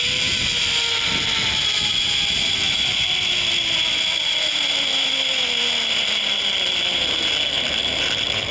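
Zip-line trolley's pulley wheels running along the steel cable with a steady whir, its tones falling steadily in pitch as the rider slows toward the landing platform, over wind noise on the microphone. The sound drops off about eight seconds in.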